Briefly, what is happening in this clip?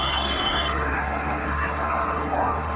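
A bus engine running as it drives through floodwater, over the steady rush of flowing water.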